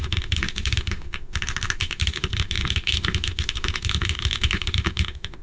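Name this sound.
mechanical keyboard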